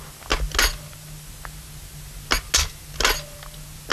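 Streetsweeper 12-gauge drum shotgun dry-firing on empty chambers. Each trigger pull gives a double click, first the drum cylinder rotating and then the hammer dropping. There are seven sharp metallic clicks in all, mostly in quick pairs: one pair about half a second in, then more clicks from about two and a half seconds on.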